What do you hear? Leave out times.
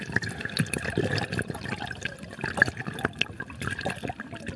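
Pool water splashing and churning as swimmers stroke through it, partly heard from underwater.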